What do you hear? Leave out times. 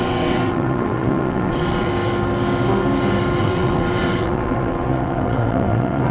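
Electric disc sander running with a steady motor hum, while small pieces of wood are pressed against the abrasive disc.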